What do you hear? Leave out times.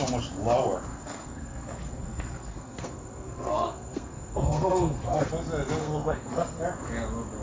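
A steady high-pitched insect trill under distant voices, with scattered sharp knocks.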